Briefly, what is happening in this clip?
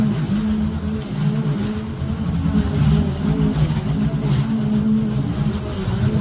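Petrol walk-behind lawn mower engine running under load as it cuts through long, overgrown grass, its pitch wavering and dipping at times as the thick grass drags on it.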